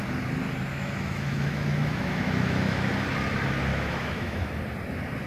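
Low engine rumble of a motor vehicle, swelling to its loudest about halfway through and then easing off.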